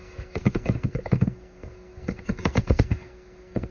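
Typing on a computer keyboard: two quick runs of keystrokes about a second each, with a short pause between.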